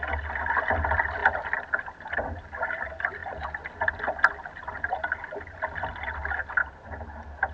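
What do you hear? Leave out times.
Choppy lake water splashing and gurgling against the hull of a wooden rowboat under way, with frequent small slaps and a low rumble that comes and goes.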